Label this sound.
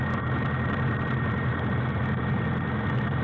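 aircraft engine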